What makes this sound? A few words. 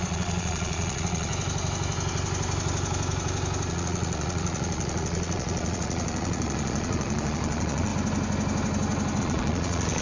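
tractor engine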